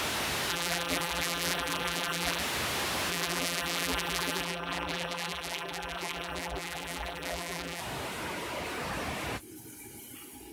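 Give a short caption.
Coal-fired live-steam model locomotive in steam, hissing steadily with a few faint steady tones.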